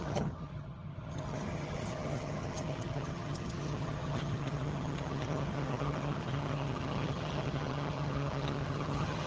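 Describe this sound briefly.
Steady road and engine noise inside a vehicle cabin at motorway speed, with a heavy truck running close alongside.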